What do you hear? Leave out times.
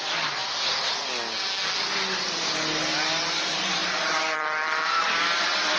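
Road traffic passing close by: motor engines whining up and down in pitch as vehicles go past, over a steady rush of wind and road noise.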